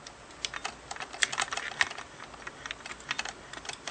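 Light, irregular metal clicks and taps, several a second, from a screwdriver and steel parts as the set screw on the take-up lever crank of a Singer 403A sewing machine is tightened.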